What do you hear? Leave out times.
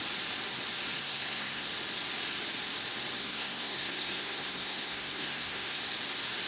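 Oxy-fuel gas torch burning with a steady hiss as its flame heats a steel plate clamped in a vice.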